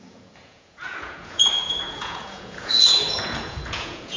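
Table tennis rally in a sports hall: after about a second of quiet the celluloid ball starts clicking off rackets and table in quick succession, echoing in the hall, with a few short high squeaks from shoes on the hall floor.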